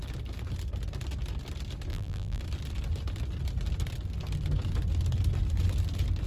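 Heavy rain with large drops hitting the windshield and roof of a moving car, heard from inside the cabin, over the steady low rumble of the car and its tyres on the wet road. It grows a little louder toward the end.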